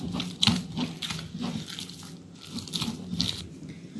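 Hand kneading soft, oiled bread dough in a bowl: irregular sticky presses and soft slaps of the dough, quieter in the second half.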